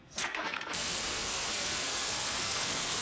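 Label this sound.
static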